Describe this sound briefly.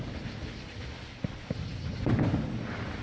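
Aerial firework shells bursting.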